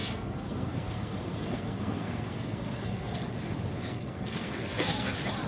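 Steady low outdoor rumble with wind buffeting the microphone, with brief hissy gusts just after the start and again near the end.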